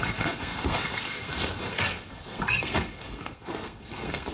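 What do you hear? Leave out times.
Rustling fabric and scattered clicks and knocks as a photography softbox and its light stand are handled.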